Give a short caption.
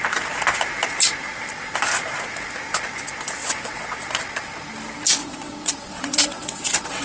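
Cardboard and paper being handled and pressed into shape: irregular sharp clicks, taps and crinkles.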